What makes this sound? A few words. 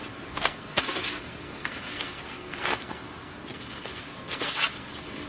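electric skateboard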